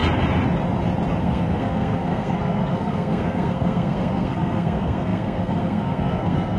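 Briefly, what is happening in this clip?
Diesel locomotive engine running steadily, a continuous low drone.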